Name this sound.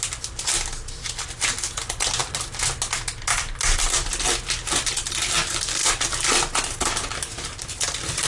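card pack wrapper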